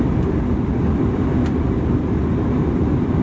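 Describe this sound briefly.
Steady in-flight cabin noise of an Airbus A319-132 heard from a window seat beside its IAE V2500 turbofan: an even, deep drone of engine and airflow.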